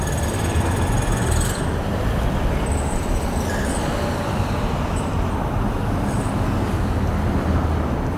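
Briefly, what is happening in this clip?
Steady roar of road traffic and city noise from a busy street.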